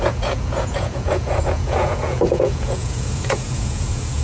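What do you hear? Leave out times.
Kitchen knife scoring stingray flesh on a plastic cutting board: a scatter of light taps and scrapes as the blade meets the board.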